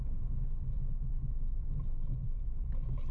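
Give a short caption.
Toyota FJ Cruiser driving slowly over a rough dirt trail, heard from inside the cab: a steady low rumble of engine and tyres on uneven ground.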